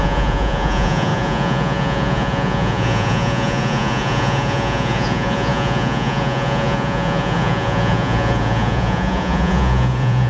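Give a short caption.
East Midlands Railway Class 222 Meridian diesel multiple unit pulling away from the platform, its underfloor diesel engines running under power with a faint rising whine.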